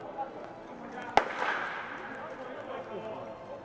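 A single sharp crack of a baseball bat striking a ball, about one and a half seconds in, over distant voices in the background.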